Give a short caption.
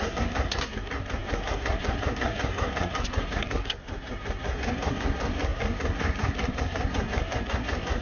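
Vintage tractor's diesel engine running at idle with an even, rhythmic beat, dipping briefly several times under load, while the rear-mounted reversible plough is raised and swung over with a few sharp metal clanks.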